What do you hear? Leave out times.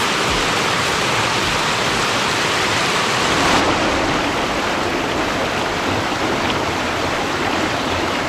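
A rocky mountain headwater stream rushing and splashing over rocks, a steady, even rush of water.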